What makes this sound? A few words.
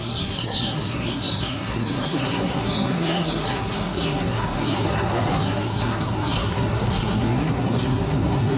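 bird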